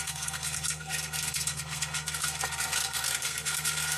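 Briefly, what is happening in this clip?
Deer feeding at a feeder: dense, irregular crunching and rattling of feed, in busy spells that come and go.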